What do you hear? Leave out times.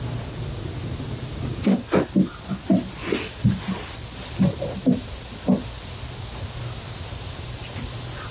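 Sharp clicks and knocks in a small wooden enclosure where a great horned owlet is being fed with forceps.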